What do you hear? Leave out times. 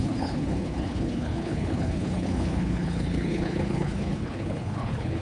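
City street ambience: a steady rumble of road traffic with cars and motorcycles passing, and indistinct voices of people nearby.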